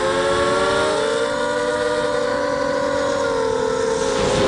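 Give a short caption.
Racing quadcopter's four brushless motors (RCTimer 1806 2300kv) spinning 5x3 propellers in flight, heard up close from the onboard camera.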